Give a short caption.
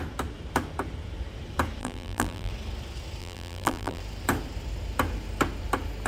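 Hand tools knocking and tapping on a Mitsubishi HF-SP502 servo motor under repair.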